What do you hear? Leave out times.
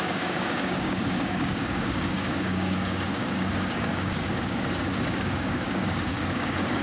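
Kubota DC70 Plus rice combine harvester running steadily while harvesting: a loud, even diesel engine drone with the machine's working clatter.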